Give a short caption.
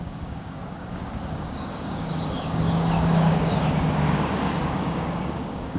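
A road vehicle passes by.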